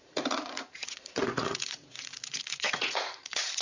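A small hard-plastic toy container clicking and clattering as it is handled and falls off a desk, with a louder knock about one and a half seconds in and several sharp clicks later on.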